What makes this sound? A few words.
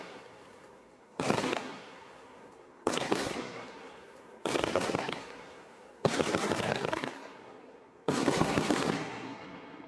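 fireworks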